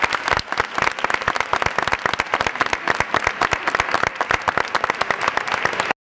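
Audience applauding: dense, irregular hand clapping that cuts off suddenly about six seconds in.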